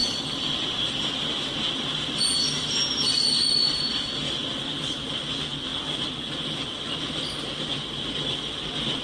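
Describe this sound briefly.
Freight train of covered hopper cars rolling slowly past, its steel wheels squealing on the rail in a steady high squeal.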